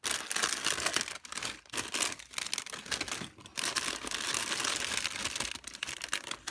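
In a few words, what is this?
rustling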